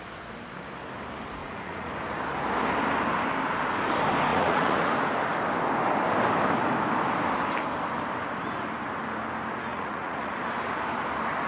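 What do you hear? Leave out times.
Road traffic: cars passing on a town street.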